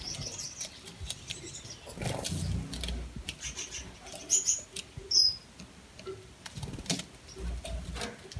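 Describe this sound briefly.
Gouldian finches feeding: a few brief, high chirps, with scattered light clicks of beaks pecking and husking seed on newspaper.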